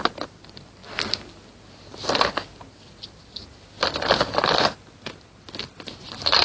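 Hands rummaging through a plastic tub of small toy figures: short bursts of rustling and crinkling, about five in all, the loudest about halfway through and near the end.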